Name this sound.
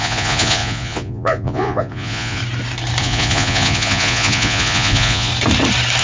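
toy robot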